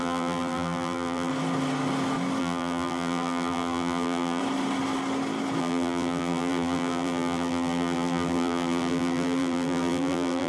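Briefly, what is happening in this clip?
Electric countertop blender running steadily at full speed, grinding candlenuts, shallots and garlic with a little water into a spice paste.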